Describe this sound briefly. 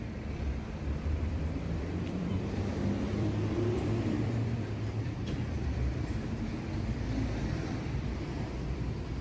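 Road traffic: buses and cars running along a road, a steady engine rumble and tyre noise.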